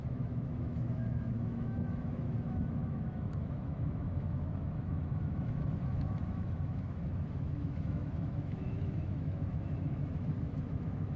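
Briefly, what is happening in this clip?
A car in motion, heard from inside the cabin: a steady low rumble of engine and road noise.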